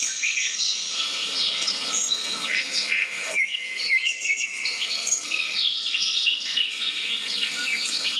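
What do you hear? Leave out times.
A chorus of many birds singing and chirping at once: overlapping high chirps and falling trills with no break.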